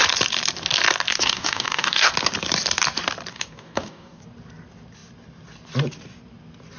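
Foil wrapper of a Pokémon Vivid Voltage booster pack crinkling and tearing as it is ripped open and the cards are pulled out, for about four and a half seconds. Then it drops to quiet card handling.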